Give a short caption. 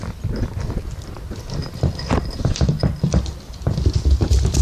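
Two young black-and-tan puppies shuffling and nuzzling on a towel: soft rustling and small scratchy clicks.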